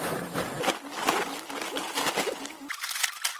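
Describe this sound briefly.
Plastic sack and leafy green plant stalks rustling and crackling as they are handled and stuffed into the sack.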